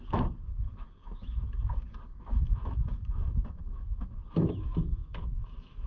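A few sharp knocks and clunks, with fainter clicks between them, from hands and tools working on hoses in a pickup's engine bay, over a low rumble of handling noise.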